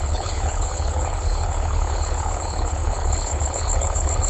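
Crickets chirping faintly in the background over steady microphone hiss and a low hum.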